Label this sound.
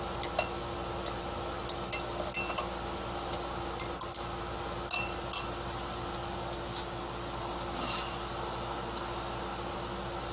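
glassware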